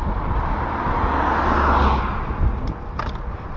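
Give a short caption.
Wind buffeting the microphone of a handlebar camera on a moving bicycle, over a steady low road rumble.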